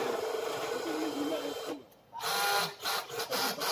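Cordless drill running against an aluminium frame in two runs: the first lasting about two seconds from the start, the second from about halfway to near the end.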